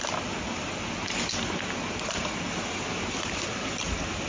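Small makeup items being handled and put down: a handful of light, separate clicks and taps of plastic brushes, cases and trays, the loudest about halfway through, over a steady hiss.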